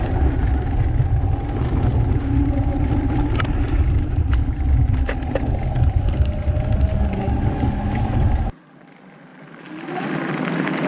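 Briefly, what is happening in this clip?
Zero FXE electric motorcycle riding a dirt trail on street tires, heard from a bike-mounted camera: steady wind rumble and tyre noise over the dirt, with a steady motor whine.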